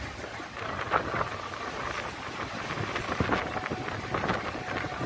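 Moving passenger train's running noise: a steady rumble and rattle of wheels on the rails with scattered clacks, and wind buffeting the microphone.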